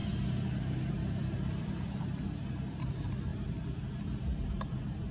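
A motor vehicle passing on the road: a steady engine and tyre rumble that slowly fades as it moves away.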